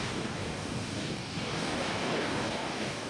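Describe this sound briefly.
Choppy sea surf washing and breaking around a wader's legs, with wind buffeting the microphone.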